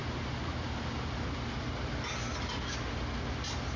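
Steady low hum of a commercial kitchen's gas range and ventilation, with a few short metallic scrapes and clinks of a whisk and pasta against a stainless steel mixing bowl, about two seconds in and again near the end.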